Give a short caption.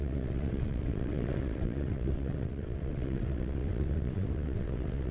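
Honda NC750X's parallel-twin engine pulling at speed on a loose sand and gravel track, mixed with heavy wind rush on the camera microphone.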